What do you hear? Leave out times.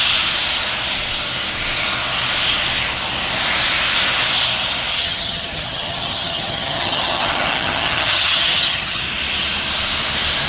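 AgustaWestland AW139 helicopter's twin turboshaft engines and rotors running.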